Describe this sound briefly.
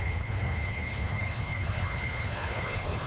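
Airbus A320-200's twin jet engines spooling up to takeoff thrust.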